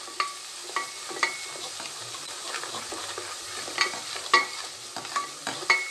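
A wooden spoon stirring a soffritto of chopped carrot and onion in oil in a stainless steel pot, knocking against the pot's side in irregular strokes about twice a second, each knock ringing briefly, over a steady sizzle from the pan.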